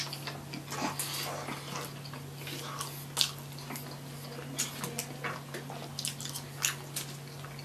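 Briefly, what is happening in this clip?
Close-miked chewing of a burger and fries: irregular wet mouth clicks and smacks, over a steady low hum.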